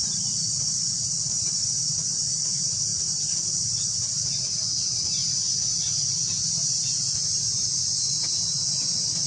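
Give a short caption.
A steady, high-pitched chorus of insects that runs unbroken, over a low steady hum.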